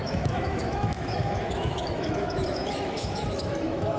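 Basketball arena ambience: a steady murmur of spectators' voices during play, with faint bounces of the basketball on the hardwood court.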